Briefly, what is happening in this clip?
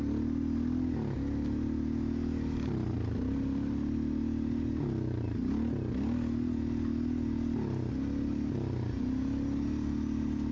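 ATV engine running continuously at fairly steady revs.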